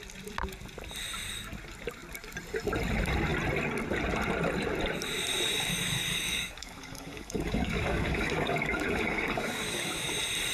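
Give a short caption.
Scuba regulator breathing heard underwater.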